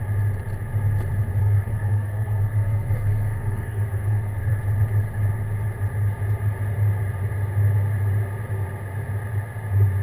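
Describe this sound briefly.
Aircraft engines at takeoff power through the takeoff roll and climb-out.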